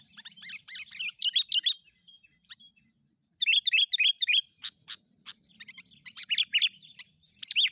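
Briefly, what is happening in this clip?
Sooty-headed bulbul calling.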